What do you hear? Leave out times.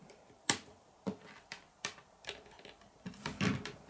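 Plastic K'nex rods and connectors clicking and snapping as pieces are pressed together, with light handling rattles. The clicks are irregular and fairly faint.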